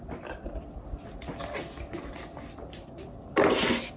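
Drinking from a paper cup: faint sips and small clicks, then a short loud noisy burst near the end.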